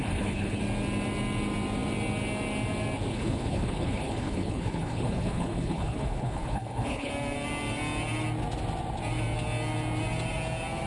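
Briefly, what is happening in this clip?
Mazda Miata race car engine heard from inside the cockpit under hard acceleration. The revs climb steadily.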